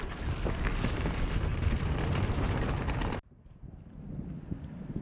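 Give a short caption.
Mountain bike riding fast down a dirt forest trail, heard from the rider's camera: heavy wind buffeting on the microphone over a deep rumble of tyres on the ground, with frequent knocks and rattles from the bumps.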